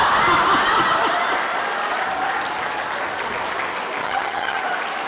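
Audience applauding and laughing, loudest at the start and then easing a little.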